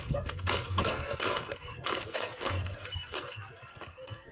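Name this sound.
dog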